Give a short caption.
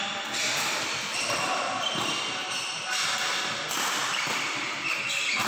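Badminton doubles rally: racquets striking the shuttlecock and players' shoes squeaking and thudding on the court mat, echoing in a large hall, with voices in the background.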